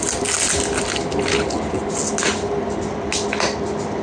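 Small plastic slime tub being handled, fingers picking at its lid: a short scratchy rustle, then a few sharp plastic clicks.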